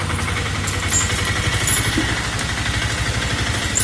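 An engine idling with a steady, rhythmic low throb.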